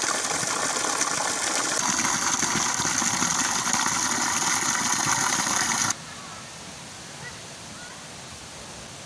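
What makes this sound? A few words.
water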